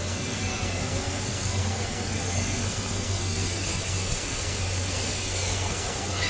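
Steady low hum under a continuous hiss, with a short high-pitched chirp about six seconds in.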